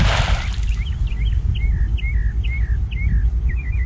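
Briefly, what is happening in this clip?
Birds chirping in long runs of quick, repeated calls, over a steady low rumble.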